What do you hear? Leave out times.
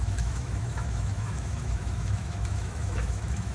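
A pot heating on a gas stove burner: a steady low rumble with faint watery noise and a few light ticks.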